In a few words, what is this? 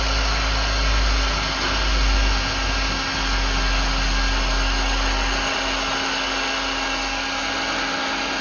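electric motor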